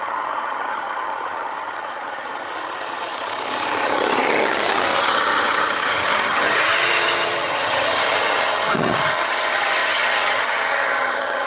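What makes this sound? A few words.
model airplane engine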